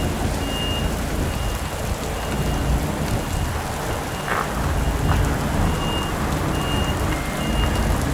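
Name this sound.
reversing alarm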